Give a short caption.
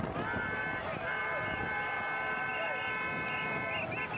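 Many voices shouting over a steady outdoor din.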